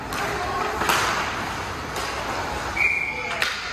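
Referee's whistle, one short steady blast about three seconds in, stopping play in an ice hockey game. Scattered sharp clacks of sticks and puck and the general hubbub of the rink run through it.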